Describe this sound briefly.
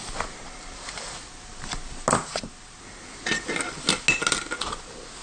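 Pens and ink supplies being handled and set down on a desk: a few sharp clicks and clinks.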